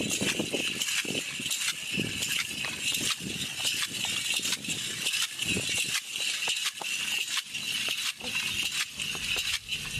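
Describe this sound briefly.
Bells and jingles on a decorated camel's harness clinking over and over as it prances.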